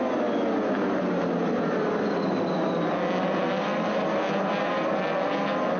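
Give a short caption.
A pack of MotoGP racing motorcycles with four-cylinder four-stroke engines passing one after another at high revs. Their many overlapping engine notes rise and fall continuously as the bikes shift gears and go by.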